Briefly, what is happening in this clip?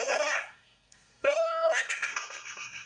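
Baby laughing in bursts.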